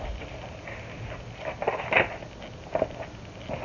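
Pages of a paperback picture book being handled and turned: faint paper rustles and light taps, loudest about two seconds in.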